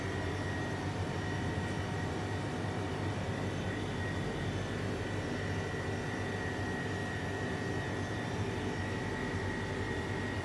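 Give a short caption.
Steady whirring drone of a running machine, with a thin high whine over a low hum.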